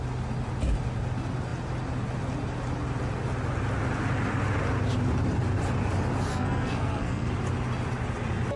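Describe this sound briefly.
Steady low hum of an idling car.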